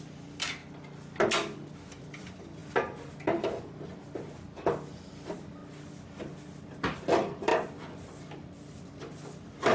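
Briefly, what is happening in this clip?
Honda Civic double-core aluminium radiator with an electric fan being set into a car's front frame by hand: irregular knocks and clunks against the surrounding metal, about a dozen.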